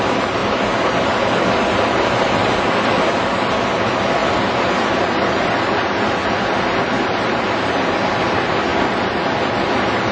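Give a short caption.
Stormwater runoff after a hard rain rushing as turbulent white water over rocks in a swollen ravine stream: a loud, steady rush of water.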